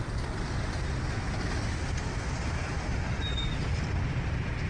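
Steady street traffic noise heard from a moving motorbike in dense traffic: motorbike and car engines running close by.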